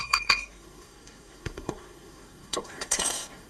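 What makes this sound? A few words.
spoon and glass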